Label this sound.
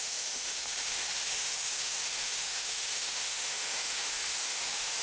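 hiss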